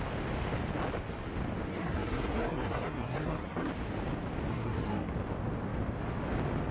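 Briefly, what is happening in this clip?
Heavy wind buffeting on the microphone of a Jawa Jawa motorcycle being ridden flat out on a top-speed run.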